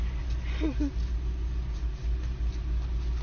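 Honda car's engine idling, a steady low rumble heard from inside the cabin at a drive-through stop, with faint voices briefly about half a second and half a second in.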